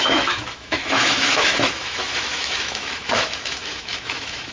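Paper shopping bag and tissue paper rustling and crinkling as they are handled, with a sharp knock about three seconds in.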